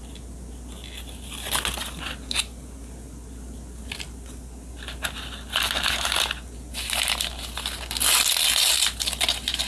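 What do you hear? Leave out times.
A small teal foil packet of miniature parts being crinkled and torn open by hand: a few brief rustles.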